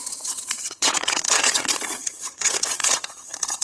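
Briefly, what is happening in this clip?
Plastic packet crinkling and rustling as it is handled to get at more modelling clay.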